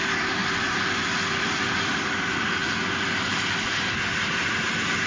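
Diesel engines of rice combine harvesters running at a steady working speed, a constant loud drone with one held tone in it.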